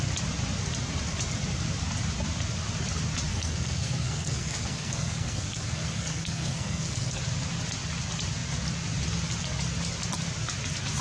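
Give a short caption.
Steady outdoor background noise.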